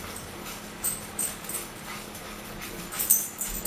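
A dog whining in short high cries: a few about a second in, and a louder cluster a little after three seconds.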